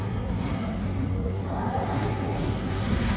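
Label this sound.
background hum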